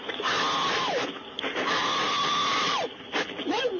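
An elderly woman screaming: two long, high, held cries, each dropping in pitch at the end, the second longer. Shorter broken cries follow near the end.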